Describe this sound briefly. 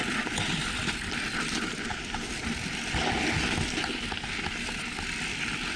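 Mountain bike being ridden along a trail.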